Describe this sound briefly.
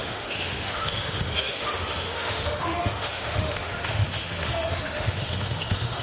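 Live basketball game sound in a large indoor hall: a ball bouncing on the wooden court among indistinct voices of players and spectators.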